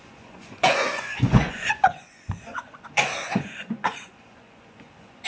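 A person coughing in three fits, about a second in, around three seconds and near the end, choking on a mouthful of dry ground cinnamon.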